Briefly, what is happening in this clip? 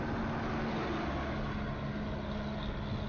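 Motor traffic on the road.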